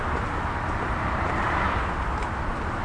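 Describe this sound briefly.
Outdoor urban ambience: a steady wash of traffic noise over a low rumble, swelling a few times as if vehicles pass, with a few faint clicks.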